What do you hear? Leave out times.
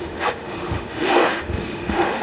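Fingers pressing and rubbing into loose cornstarch over gym chalk.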